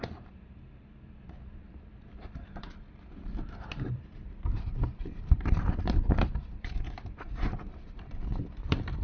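Handling of a paper instruction manual and the box contents on a table: irregular rustles, scrapes and light taps, sparse at first and busier from about halfway through.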